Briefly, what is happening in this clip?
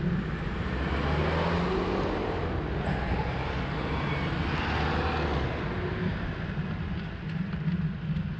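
Steady low wind rumble on the microphone of a road bike in motion.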